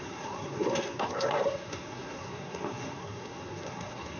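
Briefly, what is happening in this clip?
Milky curry gravy simmering in a pan with a light, steady sizzle and scattered small pops.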